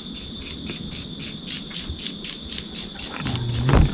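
Rhythmic outdoor chirping from a calling animal, about five pulses a second over a steady high tone. Two loud thumps come near the end.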